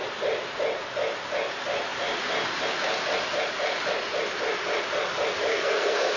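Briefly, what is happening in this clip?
Lionel Budweiser Clydesdales O gauge steam train's sound system chuffing from its speaker.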